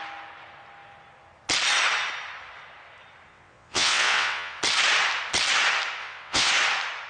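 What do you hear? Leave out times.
Ruger 10/22 semi-automatic .22 LR rifle firing: nine single shots at irregular spacing, each with a short fading echo.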